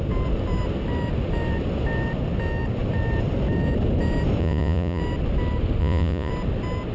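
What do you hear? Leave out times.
Paragliding variometer beeping in quick short tones that run on throughout, the pitch drifting slightly up and down: the audio signal that the glider is climbing in rising air.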